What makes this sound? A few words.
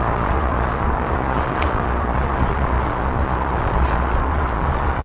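insects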